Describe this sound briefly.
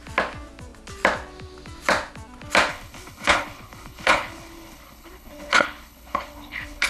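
Kitchen knife slicing a zucchini into rounds on a plastic cutting board.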